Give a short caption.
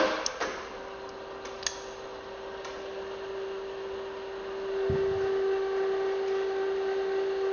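Lifting-sling hardware clinking faintly.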